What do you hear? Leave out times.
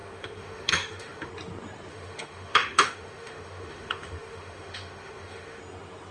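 Scattered clinks and knocks of a spoon and hands against plates and the tabletop during a meal, a dozen or so short sharp clicks.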